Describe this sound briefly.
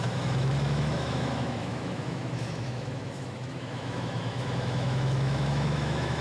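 Cummins diesel engine of a 1979 Kenworth W900A truck running under way, heard from inside the cab.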